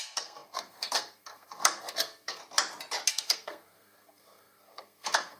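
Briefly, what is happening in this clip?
Socket ratchet clicking in quick runs as it winds off the nut of a Harley-Davidson Electra Glide's swingarm mount bolt, with short pauses between runs. One short falling squeal.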